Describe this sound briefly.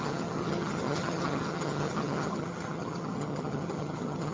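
An O gauge three-rail model steam locomotive and its passenger cars run past close by. The sound is a steady rolling rumble of wheels and motor with many light clicks.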